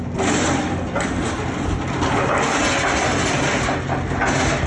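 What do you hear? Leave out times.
Casters of a heavy steel live-fire grill rolling over rough concrete.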